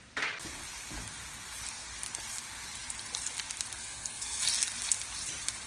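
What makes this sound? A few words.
frying food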